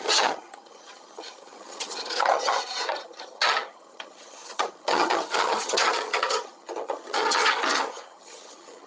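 Plastic crisper drawers and shelves of an empty refrigerator being handled and pulled out: irregular clattering and scraping bumps, with a sharp knock a little past the middle.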